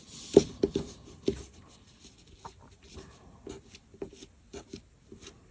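Fingers rolling a small tuft of wool into a sausage shape on a paper sheet: soft rustling and rubbing with scattered light taps, a little stronger in the first couple of seconds.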